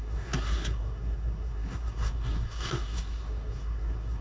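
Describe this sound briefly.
Kitchen knife slicing a tomato on a wooden cutting board, the blade knocking the board a few times, over a steady low rumble.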